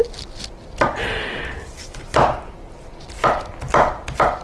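Large kitchen knife chopping an onion on a wooden cutting board: about six sharp, irregularly spaced knocks of the blade striking the board, with a short crunch of the blade going through the onion after the first one.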